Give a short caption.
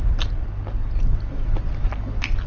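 Close-up chewing of chicken, with many short wet mouth clicks and smacks, over a steady low hum.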